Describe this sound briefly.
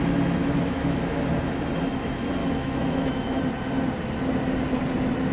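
Scania bus's diesel engine and drivetrain running under way, heard from inside the passenger saloon with road rumble. The engine note holds steady.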